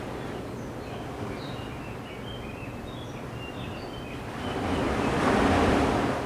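Mediterranean surf: a steady wash of sea noise, with one wave swelling up about four seconds in and falling away near the end. Birds chirp faintly in the first half.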